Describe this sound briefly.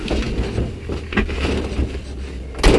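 A 1957 Willys pickup's Hurricane six-cylinder engine running, heard from inside the cab.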